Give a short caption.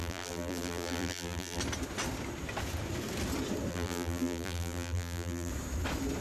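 760 mm narrow-gauge steam locomotive running along the track: a steady low rumble with irregular clanks and clicks.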